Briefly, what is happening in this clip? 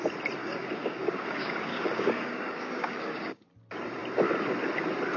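Played-back field recording for an African fish eagle call, taken by water: steady water-and-wind noise with scattered faint calls.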